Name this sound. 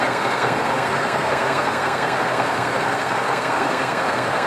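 metal parts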